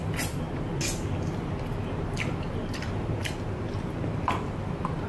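Close-up chewing and soft lip smacking while eating with the fingers: irregular small wet clicks, with one sharper click about two-thirds through. A low steady hum runs underneath.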